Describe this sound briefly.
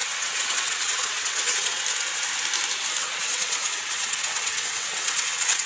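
TOMIX N-gauge JR Shikoku 5000 series and 223 series 5000 'Marine Liner' model train running on plastic track: a steady, high-pitched whirring rattle from its small motor and wheels.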